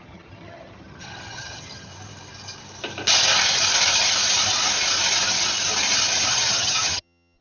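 Ground spice paste sizzling in hot oil in a small saucepan on a portable gas stove, being sautéed and stirred with a wooden spatula. A quieter sizzle turns into a loud, even sizzle about two and a half seconds in, which cuts off suddenly near the end.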